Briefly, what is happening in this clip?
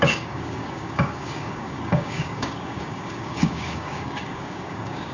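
Knife chopping spring onion on a thick round wooden chopping board.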